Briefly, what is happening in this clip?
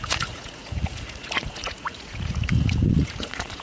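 Bare hands digging into and scooping wet canal mud: irregular squelches and small wet splats throughout.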